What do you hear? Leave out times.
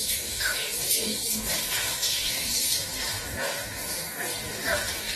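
Water running or falling, a steady hiss with a few faint ticks.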